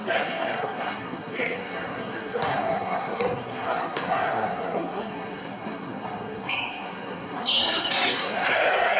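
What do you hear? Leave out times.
Basketball game in a gym: voices of players and spectators echoing through the hall over a basketball bouncing and short sharp squeaks and knocks.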